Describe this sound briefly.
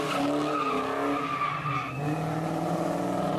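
Dodge Charger doing donuts: the engine revs up and down over and over while the rear tyres squeal continuously against the pavement.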